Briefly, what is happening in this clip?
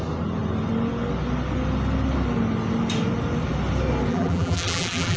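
Inside a LiAZ 5292.71 city bus under way: its MAN E0836 natural-gas inline-six engine and automatic gearbox running.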